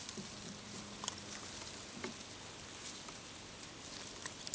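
Low rustling of bilberry bushes, with scattered small clicks as berries are picked by hand into small cups, and one sharper click a little before the end.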